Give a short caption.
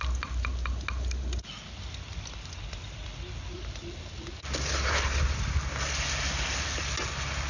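Cooking sounds in short edited clips while gac fruit and glutinous rice are prepared over a wood fire.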